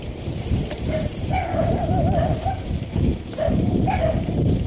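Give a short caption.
Mountain bike rolling over a bumpy dirt trail, an uneven rumble of tyres and frame.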